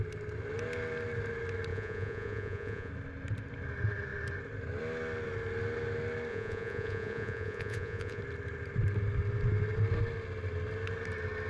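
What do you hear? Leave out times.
Snowmobile engine running at trail speed.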